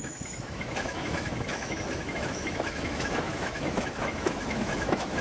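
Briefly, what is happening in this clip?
Steam train running downhill behind S&DJR 7F 2-8-0 locomotive No. 53808: a steady rumble of wheels on rail with clickety-clack over the rail joints and a hiss of steam.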